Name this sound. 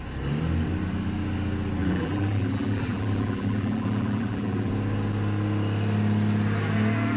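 truck engine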